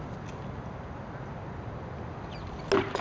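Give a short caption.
Rattan swords striking shields and armour in SCA armored combat sparring.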